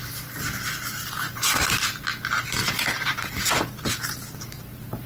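Glossy paper pages of a CD booklet being turned and unfolded by hand: a series of short rustles and flaps, the loudest about one and a half seconds in.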